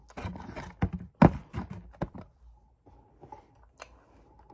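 Rustling and scraping handling noises close to the microphone, busiest in the first two seconds, with a sharp knock about one and a half seconds in and a few light clicks later.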